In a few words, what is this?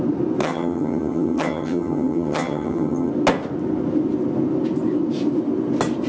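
hammer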